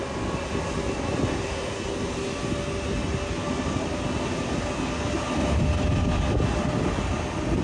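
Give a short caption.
The GE9X turbofans of a Boeing 777-9 at takeoff thrust: a steady jet whine with several held tones over a rumble.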